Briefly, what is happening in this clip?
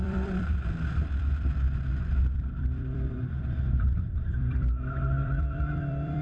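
Lotus Exige S240's supercharged four-cylinder engine pulling hard on track laps. It climbs in pitch again and again under acceleration and drops back as the car slows for corners, over a steady rush of wind and road noise.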